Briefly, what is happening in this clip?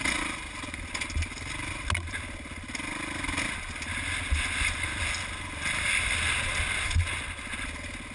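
Dirt bike engine running while the bike picks its way over rocky single track.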